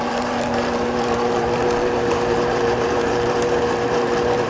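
Countertop blender running at a steady speed, its motor humming as it grinds pork rinds and grated Parmesan into fine crumbs.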